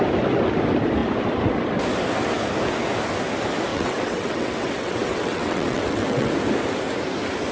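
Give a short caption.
Wind blowing hard on the microphone over rough, choppy sea waves.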